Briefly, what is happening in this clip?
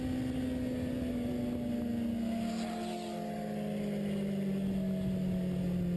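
BMW S 1000 RR's inline-four engine heard from onboard.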